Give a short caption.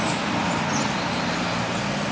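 Outdoor ambience: a steady wash of background noise with a faint low hum under it, and faint high bird chirps now and then.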